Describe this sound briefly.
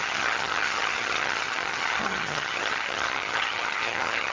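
Audience applauding steadily in a hall, with a voice or two calling out over the clapping.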